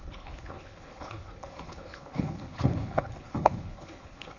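Water slapping and sloshing against a canoe hull and the rock walls of a small cave, with a few hollow knocks about halfway through.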